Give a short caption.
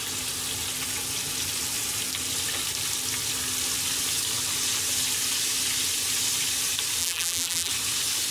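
Hot oil in a frying pan sizzling as flour-dredged whole hatahata (sandfish) deep-fry.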